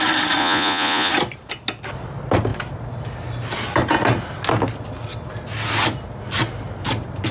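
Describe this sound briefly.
Power drill boring a mounting hole through a steel plate.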